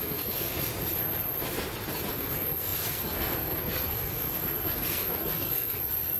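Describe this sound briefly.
Freight train hauled by diesel locomotives rolling past, its wheels clicking over the rail joints over a steady rumble.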